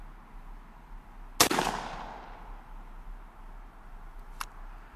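A single shot from a Mossberg 500 .410 pump shotgun firing a TSS turkey load, about one and a half seconds in, its report echoing and dying away over about a second.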